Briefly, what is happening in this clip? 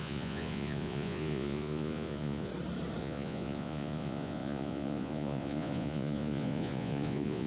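Steady low rumble with a hiss above it, unbroken throughout.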